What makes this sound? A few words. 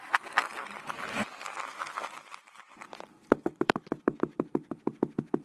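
knocking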